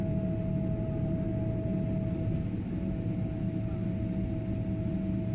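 Steady low rumble of an airliner cabin on the ground, the running aircraft heard from a window seat, with a constant thin whine over it.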